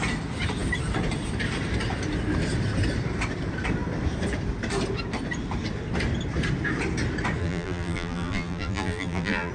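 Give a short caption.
Double-stack intermodal freight train rolling past: steady noise of steel wheels on rail under the container well cars, with scattered clicks and clanks.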